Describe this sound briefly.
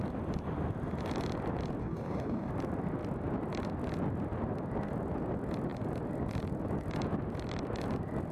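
Wind rushing over an SJ5000X action camera's microphone on a moving road bicycle, a loud steady roar mixed with tyre noise on asphalt, with scattered small clicks and rattles.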